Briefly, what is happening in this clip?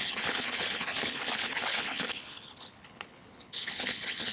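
Fine-grit sandpaper rubbed by hand back and forth along the rusty metal bar of a nail puller, a scratchy hiss.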